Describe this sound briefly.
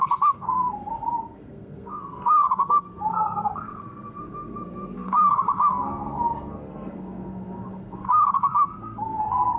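Zebra dove (perkutut) cooing.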